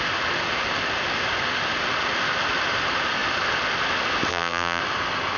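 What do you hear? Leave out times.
Hot air rework station blowing a steady hiss of hot air onto a small circuit-board connector, melting its solder and flux.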